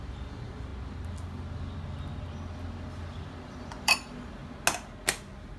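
A metal spoon knocking against a ceramic bowl while paste is spooned into it: three sharp clinks in the second half, the last two close together, over a steady low hum.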